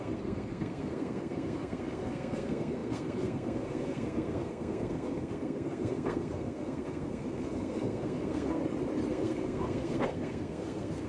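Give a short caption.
Passenger train coach running at speed: a steady rumble of wheels on track, with a few sharp clacks.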